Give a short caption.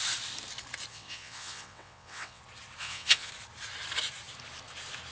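Paper pages and cardstock rustling and sliding as they are handled and laid on a table.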